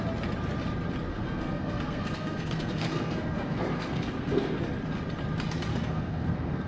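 Supermarket background: a steady hum of store machinery, with a run of rattling clicks that stops about five and a half seconds in.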